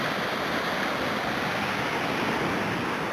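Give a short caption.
Small Black Sea waves breaking and washing up a sandy beach, the surf swelling and easing in slow surges.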